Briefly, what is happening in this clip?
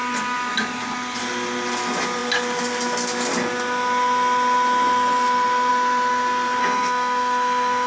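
A steady machine hum with scattered clicks and knocks.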